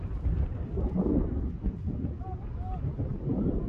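Wind buffeting the microphone with a heavy, steady low rumble, over faint distant voices calling out on the field.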